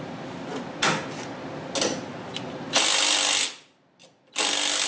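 A DeWalt cordless power tool with a socket on a nut on a go-kart frame, run in two short bursts: one about three seconds in, lasting under a second, and a shorter one near the end. Before the first burst come a few clicks of the tool and socket being handled and fitted.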